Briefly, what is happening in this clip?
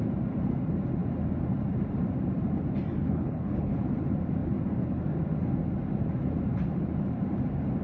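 Steady cabin noise inside a Boeing 737-800 in flight: the hum of its CFM56 turbofan engines and the rush of air over the fuselage, low-pitched and unchanging.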